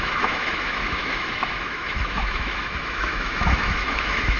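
Whitewater rapids rushing around a kayak, with the splash of paddle strokes. From about two seconds in, low rumbling swells of water buffet the boat.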